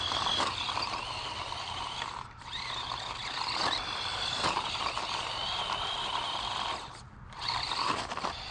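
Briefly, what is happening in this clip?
Small electric 1/18-scale RC truck (DEERC 9310) running under throttle: its motor and gears whine.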